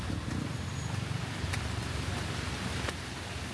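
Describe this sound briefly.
Steady, loud city road traffic on wet streets.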